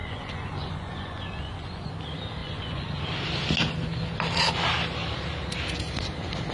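A metal spoon clicking against a tin can of wet cat food and scraping inside it: one sharp click a little under four seconds in, a short scrape just after, and another click about six seconds in.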